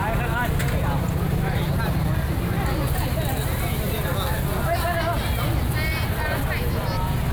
Zhongshan Rd., Houli Dist. - Walking in the traditional market
Walking in the traditional market